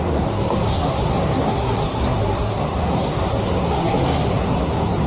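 Steady outdoor background noise: a low rumble and a faint high hiss, with no distinct event.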